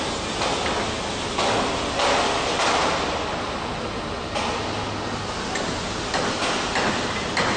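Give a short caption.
Steel pallet racking being erected.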